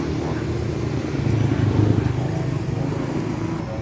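Motor vehicle engine passing on a nearby road, a low rumble that swells about two seconds in and then fades.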